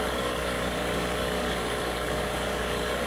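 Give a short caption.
15 hp Johnson-Evinrude outboard with its cowling off, running steadily in a test tank.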